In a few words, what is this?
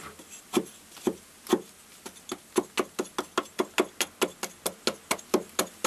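hammer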